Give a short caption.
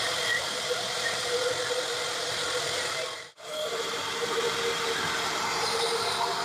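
An 18-inch bandsaw runs steadily while its blade saws lengthwise through a thick wood block.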